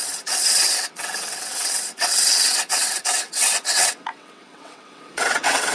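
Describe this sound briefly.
Turning tool cutting into a large wooden blank spinning on a wood lathe.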